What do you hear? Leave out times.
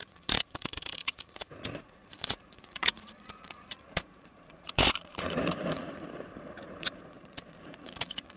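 Scattered knocks, clicks and scrapes of wooden crate boards being pulled off and handled as a shipping crate is taken apart.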